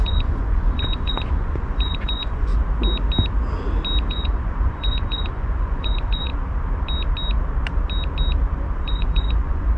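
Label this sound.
drone controller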